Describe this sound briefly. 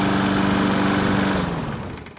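Walk-behind lawn mower's small engine restarted while hot.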